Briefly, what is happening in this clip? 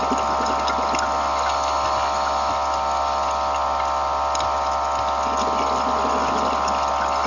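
Underwater ambience picked up by a camera in a dive housing: a steady hum with a few faint scattered clicks.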